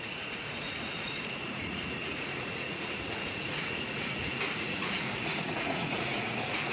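CTA Bombardier 5000-series 'L' train pulling into the station past the platform: steady rumble of steel wheels on rail with a thin, high wheel squeal, growing a little louder as the cars draw alongside.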